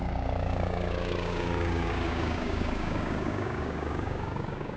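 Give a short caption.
Helicopter passing overhead.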